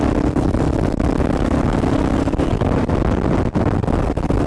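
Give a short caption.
Honda XR650L's air-cooled single-cylinder four-stroke engine running while the bike is ridden, its note coming and going in stretches over a steady low rumble.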